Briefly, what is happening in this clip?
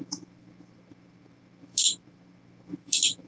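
Computer mouse button clicking.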